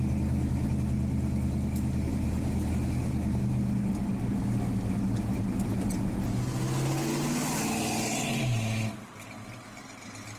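1966 Dodge Dart GT's engine running while driving, heard from inside the cabin, its pitch rising as it accelerates about seven seconds in. Just after, the sound drops suddenly to the quieter engine of the car heard from the roadside as it approaches.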